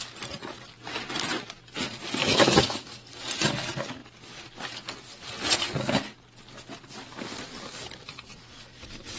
Sound effects > Objects / House appliances
Glass being manipulated in a box with thunks
I used this for a monster who broke through a glass window. The thunks are supposed to be similar to the monster hitting the window frame. Would work well for walking on glass as well. Made in studio, no background noise.
broken, crunch, shattered, stir, walking